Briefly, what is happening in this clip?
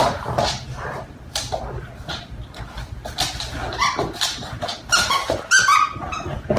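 A Rottweiler chewing and shaking a squeaky plush toy.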